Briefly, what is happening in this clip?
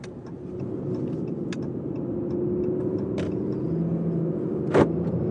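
Pickup truck driving, heard from inside the cab.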